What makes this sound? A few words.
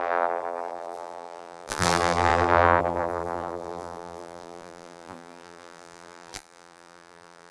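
rifle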